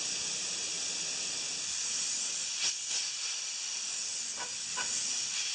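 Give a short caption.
Compressed air hissing steadily out of the tanks.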